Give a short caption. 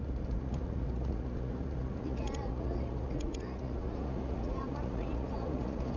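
Steady road and engine noise inside a moving car's cabin at highway speed, with faint voices now and then.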